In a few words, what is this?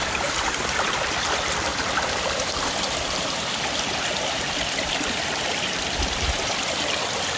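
stream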